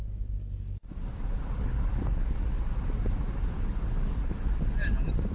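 Car driving on a rough gravel road, heard from inside the cabin: a steady low engine hum, then after a brief cut-out about half a second in, a louder, continuous rumble of tyres and wind.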